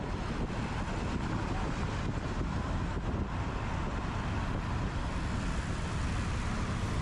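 Motorbike riding through city traffic: steady engine, road and wind noise, loudest in the low rumble.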